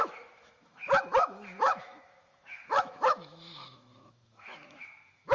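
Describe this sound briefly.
A dog barking at a fence, about a dozen sharp barks at uneven intervals.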